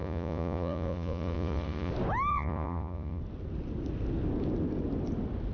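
Wind buffeting the microphone with a steady, heavy rumble. About two seconds in, a brief rising-and-falling tone cuts through, with fainter short glides about half a second in.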